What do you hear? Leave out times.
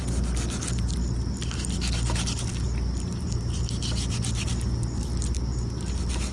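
Fillet knife scraping and cutting catfish meat off the thin skin against a wooden board, a run of small scratchy strokes over a steady low hum.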